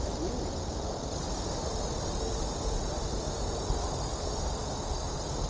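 Steady outdoor ambience: insects keep up an even, high hiss over a low rumble.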